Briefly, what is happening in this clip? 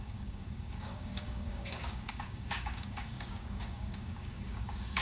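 Irregular small plastic clicks and snaps as a Bakugan toy is handled and twisted in the hands.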